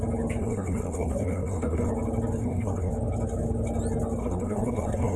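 Fishing boat's engine running steadily: a loud, even drone with a constant hum.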